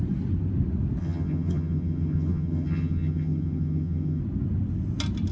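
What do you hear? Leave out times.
A steady low rumble.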